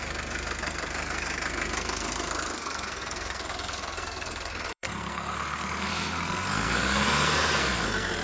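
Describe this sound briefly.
Diesel tractor engine running steadily.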